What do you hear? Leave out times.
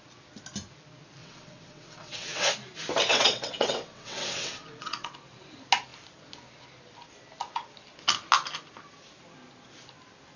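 Small LED bulb parts, the metal housing and white plastic pieces, clicking and clinking as they are handled and fitted together by hand.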